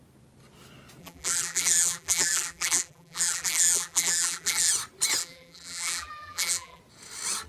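A Traxxas Rustler's steering servo whining in short bursts, about ten times, as the front wheels are swung back and forth from the radio transmitter.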